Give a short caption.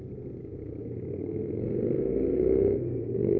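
A motor vehicle accelerating close by.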